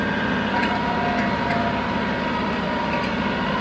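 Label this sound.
tractor engine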